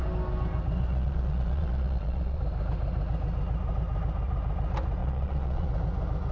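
Harley-Davidson Road Glide Special's V-twin engine running steadily as the motorcycle rides along, with loud, low exhaust pulses.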